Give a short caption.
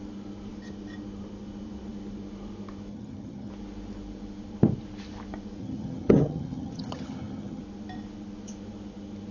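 A metal spoon working thick melted chocolate out of a glass bowl into a silicone mould, over a steady low hum.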